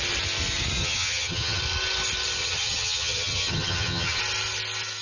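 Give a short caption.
A handheld power tool with a round sanding pad running and grinding against the underside of a boat's cabin roof: a steady motor hum under a harsh abrasive rasp.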